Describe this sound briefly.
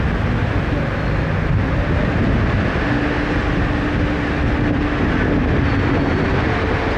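Heavy rain falling steadily, an even loud hiss, over the low rumble of traffic.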